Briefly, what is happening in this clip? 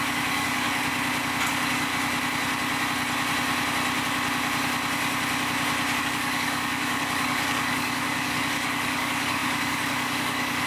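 Fire engine's motor running steadily beside the microphone, a constant hum with a steady higher whine over it.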